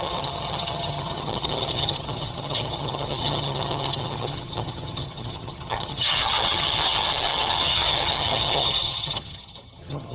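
Race car engine heard from inside the cabin. About five and a half seconds in, a loud gritty rush of gravel and dirt hitting the underside of the car takes over for about three seconds as the car ploughs into the gravel trap. It dies away, leaving the engine running low.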